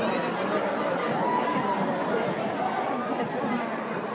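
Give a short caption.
Crowd chatter in a gymnasium: many spectators talking at once, slowly dying down.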